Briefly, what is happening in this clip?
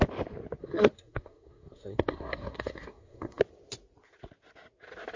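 Eating sounds: a metal fork giving sparse clicks and scrapes in aluminium foil food trays, with chewing, over a steady low hum.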